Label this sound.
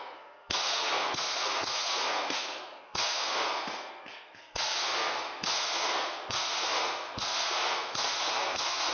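gunshot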